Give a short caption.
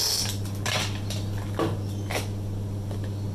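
Red roller tape runner laying adhesive strips on the back of a card panel.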